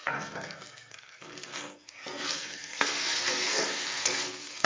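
Metal spatula stirring and scraping onion-capsicum masala with tomato sauce around a kadai while it sizzles in the oil. The sizzle and scraping grow louder about three seconds in.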